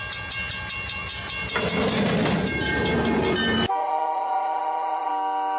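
Snowplow train pushing through deep snow: a heavy train rumble pulsing rapidly, about four beats a second, with a rush of thrown snow building toward the middle. About three and a half seconds in it cuts abruptly to a locomotive horn sounding a steady multi-note chord.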